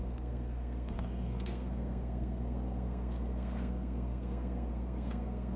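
A steady low electrical hum with a few faint clicks and taps from handling a soldering iron over a perfboard, with one sharper tick about one and a half seconds in.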